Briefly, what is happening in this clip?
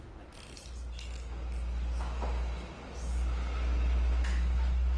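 Canvas being stretched over a wooden stretcher frame with canvas pliers: handling of the canvas and frame, with scattered sharp clicks and knocks.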